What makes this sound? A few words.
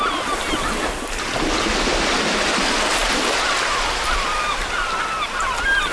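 birds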